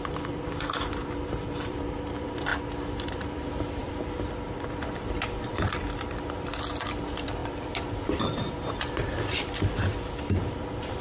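Handling noise of air-intake prefilter panels being folded and pressed into their frame: scattered light clicks, taps and rubbing, busier in the second half, with the loudest knock near the end.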